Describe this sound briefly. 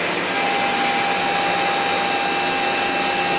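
Hwacheon Hi-TECH 350B CNC turning center skiving a carbon steel (SM45C) spur gear: a steady hiss of machine and cutting noise.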